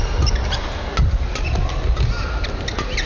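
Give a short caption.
Badminton doubles rally: sharp racket hits on the shuttlecock in quick succession, mixed with short squeaks of players' shoes on the court, over a steady low background of the arena crowd.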